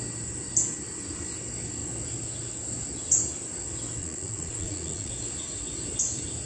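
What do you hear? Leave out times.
Crickets chirping in a steady high trill, with short sharp clicks now and then, over a faint low steady hum.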